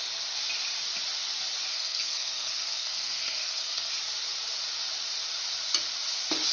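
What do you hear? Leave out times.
Banana pieces and grated coconut sizzling in a stainless steel frying pan. A perforated metal spoon scrapes and clicks against the pan as the mixture is stirred, in two spells.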